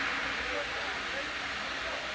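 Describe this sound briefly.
Shore Shot pneumatic launch tower ride with riders seated at its base.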